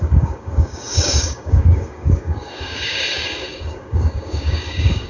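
A woman's deep, paced breathing during a pranayama exercise, in time with slow arm movements. A short hissing breath comes about a second in and a longer one around the middle, over irregular low muffled thumps.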